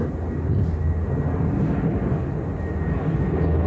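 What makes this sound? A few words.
rumble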